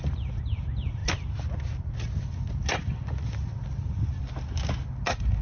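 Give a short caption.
A long-handled steel shovel digging into the soil of a flower bed.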